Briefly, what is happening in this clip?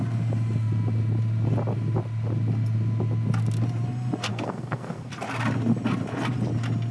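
Komatsu PC200 hydraulic excavator's diesel engine running with a steady drone, with scattered knocks and scrapes as the bucket works the dirt and rock.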